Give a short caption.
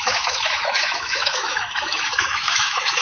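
Goats grazing in tall grass: a low, steady rustling hiss, broken by a few sharp snaps.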